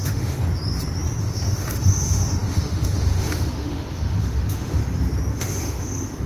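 Birds chirping with short, high, arching notes about once a second, over a steady low rumble.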